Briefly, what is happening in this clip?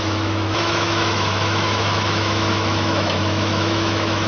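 TimberPro TB 620 feller buncher's engine and hydraulics running steadily, with a constant hum.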